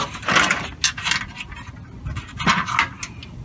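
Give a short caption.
Hard plastic clatter as engine-bay trim panels are unclipped and lifted out.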